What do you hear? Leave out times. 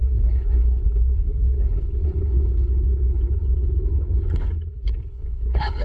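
Heavy, steady wind rumble buffeting the camera's microphone during a bike ride, mixed with road and tyre noise, with a few light clicks.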